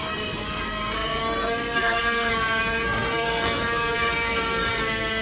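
Train diesel engine running with a steady hum over a low rumble, its pitch dipping and then rising slightly about a second in. A short click near the middle.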